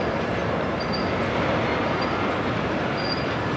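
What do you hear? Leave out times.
Freight trains passing at close range: a steady rumble of diesel locomotives and rolling rail cars on the track.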